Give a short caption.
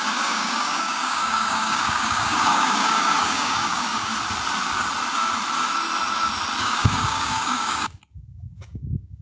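FM radio receiver hiss on a weak, barely received station during a band scan: a steady noisy hiss with no clear programme audio.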